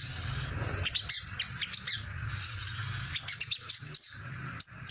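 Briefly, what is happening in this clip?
Male olive-backed sunbird (sogon) giving its fast, unbroken 'ngriwik' twitter: a dense run of high chirps and trills, like a tangled tape. This is the chattering call bird keepers play to make other sogon answer.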